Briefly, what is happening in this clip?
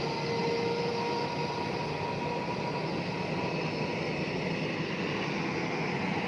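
Steady airport-apron noise.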